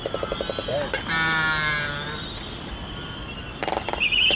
United States Minor Outlying Islands - Laysan albatross dancing ...
Laysan albatross dancing ... Sand Island ... Midway Atoll ... calls and bill clapperings ... open Sony ECM 959 one point stereo mic to Sony Mini disk ... warm ... sunny ... blustery morning ...
27 December